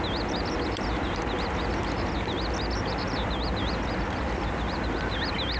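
A small songbird singing a long, continuous run of quick, rising-and-falling high notes over a steady low background rumble, with one sharp click about half a second in.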